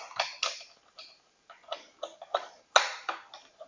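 Light, irregular clicks and taps of a heavy red 2-gauge battery cable and its ring terminal being handled and set onto a solenoid post, the loudest about three seconds in.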